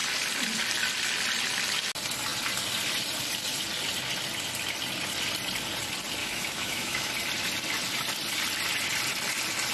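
Dried milkfish (bangus) frying in hot oil in a pan: a steady, dense sizzle, with a brief break about one and a half seconds in.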